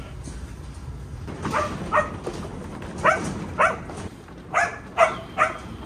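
Working sheepdog barking to drive sheep: about eight short, sharp barks in uneven groups, starting nearly two seconds in.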